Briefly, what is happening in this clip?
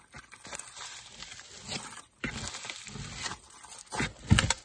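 Snow fizz slime mixed with clay being squeezed, kneaded and stretched by hand, giving dense, irregular crunching and sizzling crackles.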